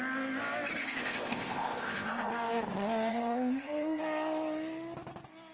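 Audi Sport quattro S1 rally car's turbocharged five-cylinder engine under hard acceleration through a bend. The revs dip about halfway through, then climb in one long rising rev, and the sound fades near the end as the car pulls away.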